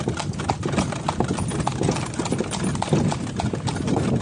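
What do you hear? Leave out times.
A horse's shod hooves clip-clopping on a paved road in a quick steady rhythm as it pulls a cart, over a steady low rumble.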